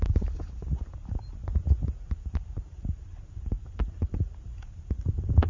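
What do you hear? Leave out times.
Wind buffeting the microphone: a low, irregular rumble with many scattered clicks and taps of handling noise.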